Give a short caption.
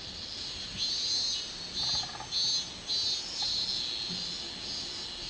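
Minmin-zemi cicada (Hyalessa maculaticollis) singing: repeated phrases of fast, high pulses, rising and falling in loudness, over a steady high buzzing hiss.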